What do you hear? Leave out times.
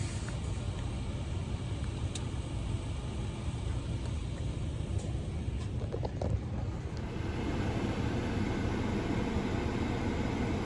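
Wire shopping cart rolling over pavement.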